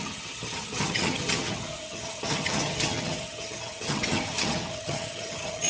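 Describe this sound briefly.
Automatic vertical cartoning machine running: continuous mechanical clacking and knocking from its moving parts.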